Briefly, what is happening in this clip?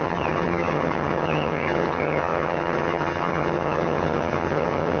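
A diesel locomotive running away into the distance, its engine and wheels a steady rumble that fades slowly. Faint bird chirps sound over it.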